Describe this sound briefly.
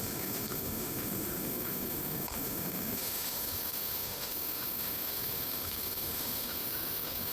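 Pot of mixed vegetables boiling hard on a gas canister camp stove, with the burner hissing.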